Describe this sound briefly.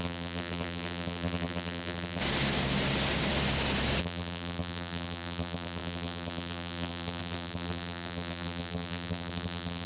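Thruster T600N microlight's engine running steadily under a loud rush of wind and airflow noise on the cockpit microphone.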